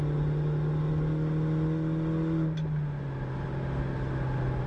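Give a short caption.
Mini John Cooper Works R56's turbocharged 1.6-litre four-cylinder with a modified downpipe exhaust, heard from inside the cabin, accelerating with its pitch climbing slowly through a gear.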